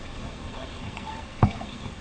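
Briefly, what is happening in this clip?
Water lapping and splashing along a kayak's hull as it is paddled.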